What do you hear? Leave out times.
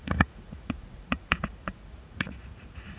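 Handling noise from camera gear being knocked and shifted: an irregular run of about a dozen sharp clicks and knocks, the loudest first.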